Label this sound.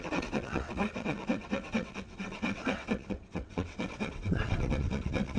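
hand saw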